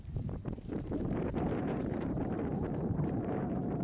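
Wind buffeting a camera microphone: a loud, steady, low-pitched noise with no let-up.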